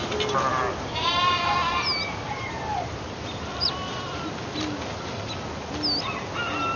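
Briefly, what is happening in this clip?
Farmyard animal calls.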